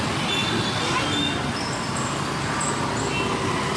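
Road traffic: vehicles running past on a busy street, with faint short high chirps over the steady noise. The sound cuts out briefly near the end.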